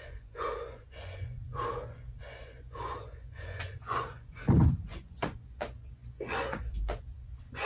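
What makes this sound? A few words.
breathing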